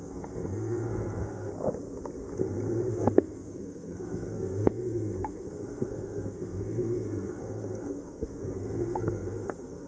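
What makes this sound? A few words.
aquarium pump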